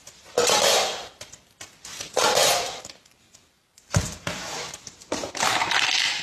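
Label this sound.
coin bank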